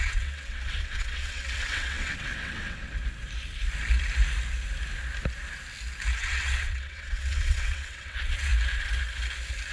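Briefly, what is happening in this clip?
Skis scraping and carving on packed snow.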